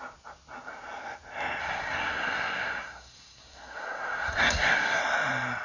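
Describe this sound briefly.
A person breathing heavily close to the microphone in long breaths.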